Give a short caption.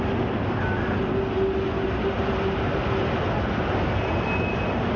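A train rolling past with a steady rumble and clatter of wheels on rail and a few brief high-pitched squeals.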